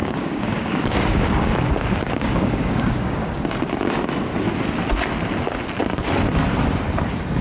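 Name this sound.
fireworks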